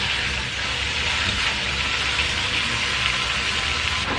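Ground turkey sizzling steadily in a hot, oil-sprayed pot as a spatula breaks it up. A short knock comes near the end.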